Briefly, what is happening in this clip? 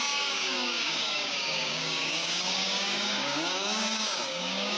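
Several 1/5-scale petrol RC race cars' small two-stroke engines running around the track, each revving up and falling back in overlapping waves of rising and falling pitch, over a steady hiss.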